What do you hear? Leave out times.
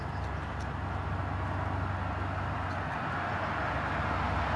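A vehicle passing by.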